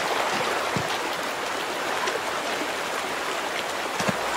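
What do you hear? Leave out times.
Steady rushing of a shallow river, with a few faint clicks.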